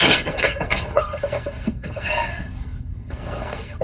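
Loaded barbell racked onto the bench's metal uprights with one loud clank about a quarter second in, followed by a few lighter rattles of the weight plates. Then two heavy, hissing breaths from the lifter recovering after the set.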